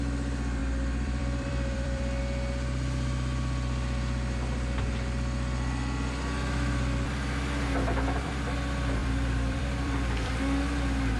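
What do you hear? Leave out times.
Diesel engine of a Caterpillar 317 excavator running steadily while it works, its pitch holding with small dips and rises.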